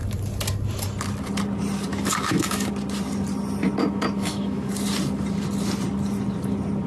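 Cling film being pulled and stretched over a glass mixing bowl: two short crinkling, squeaky bursts about two and three and a half seconds in, over a low steady hum.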